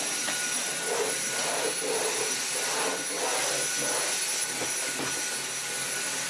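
Cordless stick vacuum switching on and running with a steady high whine, sucking up cut hair from the floor.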